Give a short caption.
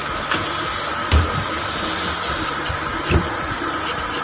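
Scattered light clicks and knocks of handling on a workbench, about ten of them, over a steady hiss with a faint high whine.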